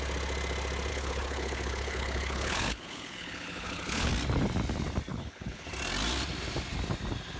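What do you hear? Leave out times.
MAN D2676 inline-six common-rail diesel engine starting up.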